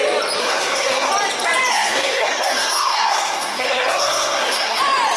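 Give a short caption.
Basketball game sound in a gymnasium: a ball being dribbled on the hardwood floor, over a steady mix of players' and spectators' voices calling out.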